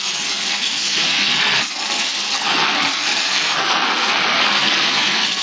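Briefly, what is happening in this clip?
Maka PA37 CNC profile machining centre notching a long aluminium profile.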